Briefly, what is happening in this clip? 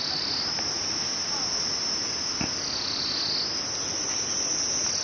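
Steady high-pitched insect chorus of crickets.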